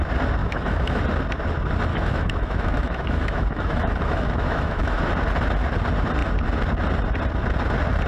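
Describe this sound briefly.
Steady wind noise rushing over the microphone of a moving motorcycle, with the bike's road and engine noise beneath it.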